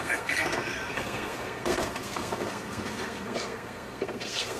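Handling noise: scattered light clicks and rustling, with one sharp knock about two seconds in and a cluster of clicks near the end.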